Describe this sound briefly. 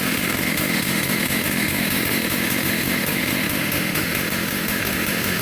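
Chainsaw powerhead on an Alaskan chainsaw mill ripping a log lengthwise into slabs.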